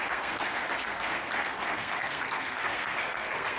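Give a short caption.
A large audience applauding in a long, sustained ovation.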